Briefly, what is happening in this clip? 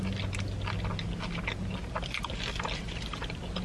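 A person biting into and chewing a soft burrito of rice, beans and vegetables close to the microphone: many small wet mouth clicks and smacks.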